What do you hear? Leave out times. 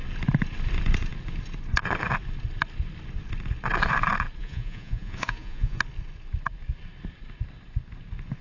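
Trek Fuel EX full-suspension mountain bike rolling fast down a dirt fire road: a constant low rumble of wind buffeting and tyres on the packed dirt, with the bike rattling in many small clicks and knocks.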